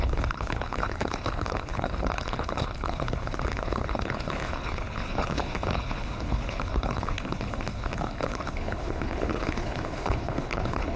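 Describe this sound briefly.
Steady rain falling.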